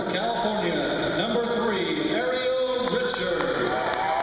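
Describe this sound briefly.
A voice over the gym's public-address system, drawn out in long held notes that glide down in pitch, as during player introductions.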